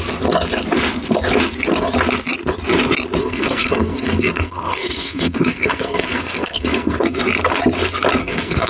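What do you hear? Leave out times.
Close-miked eating: crunching bites and wet chewing of deep-fried, breaded food (cheese balls, fried chicken and cheese sticks dipped in ranch).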